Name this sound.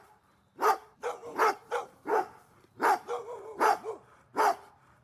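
dog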